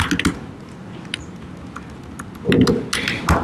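Typing on a computer keyboard. A quick run of key clicks, a pause of about two seconds, then a few more keystrokes ending in a louder single keypress.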